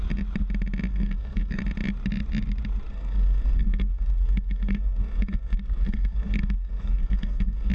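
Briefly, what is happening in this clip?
Racing go-kart's small engine running hard around a dirt oval, heard from the driver's helmet with heavy wind rumble on the microphone.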